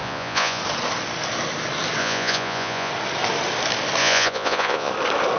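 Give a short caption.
Skateboard wheels rolling over rough pavement with a steady rumble. It is broken again and again by sharp clacks and knocks of the board against the ground and ledges.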